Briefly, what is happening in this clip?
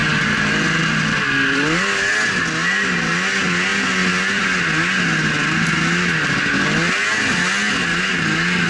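Snowmobile engine running under way, its pitch rising and falling again and again with the throttle, over a constant hiss.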